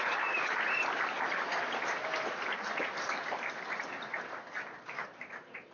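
Audience applauding: many hands clapping together, thinning out and fading away over the few seconds.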